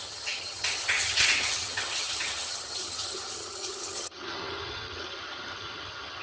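Shower head spraying water onto a tiled floor, a loud splashing hiss. About four seconds in it cuts suddenly to a quieter, duller stretch of running shower water.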